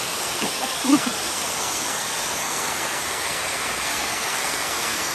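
Hindmarsh Falls, a small waterfall cascading over rocks, giving a steady rush of water. A brief voice sound comes about half a second in.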